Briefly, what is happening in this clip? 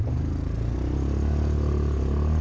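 Side-by-side UTV engine running under load while driving over a rough dirt track, its pitch shifting a few times with the throttle.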